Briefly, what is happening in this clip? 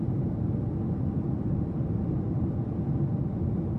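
Airliner cabin noise in cruise flight: a steady low rumble of engines and rushing air, heard from inside the cabin.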